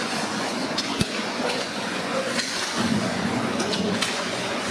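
Ice hockey play: a steady hiss of skate blades on the ice, broken by several sharp clacks of sticks and puck that ring in the arena.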